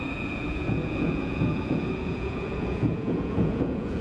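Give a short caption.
An MF 01 Paris Métro train pulling out of the platform and accelerating.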